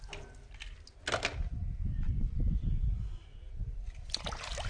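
A low rumble with a few faint clicks, then water splashing and trickling in a basin about four seconds in as a small plastic toy truck is dipped and washed.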